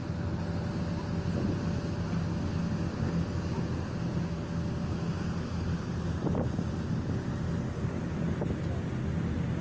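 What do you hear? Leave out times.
Passenger ferry underway: the steady low drone of its engine under the rushing wash of its wake, with wind buffeting the microphone.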